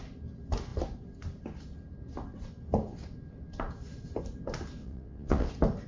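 Stiletto heels and boot soles tapping and clicking on a hard floor as the wearer steps and shifts her weight: a dozen or so irregular taps, the sharpest about three seconds in and two more close together near six seconds.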